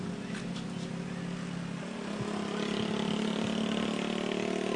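Vehicle engine running steadily, getting a little louder about two and a half seconds in.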